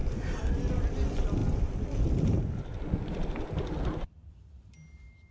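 Wind buffeting an action camera's microphone while riding a bicycle down a street, a loud steady rush with low rumble. It cuts off abruptly a little after four seconds in to a quiet vehicle cab, where a faint steady high tone starts about a second later.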